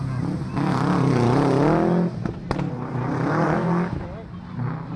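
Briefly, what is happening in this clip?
Rally car engine, a Subaru Impreza, revving hard through gear changes as it drives along the stage.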